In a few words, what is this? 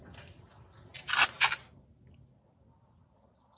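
rustling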